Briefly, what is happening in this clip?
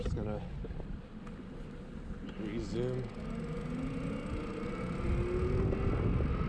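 Wind buffeting the microphone of a moving e-bike, over the steady whine of its Bafang BBS02 mid-drive motor.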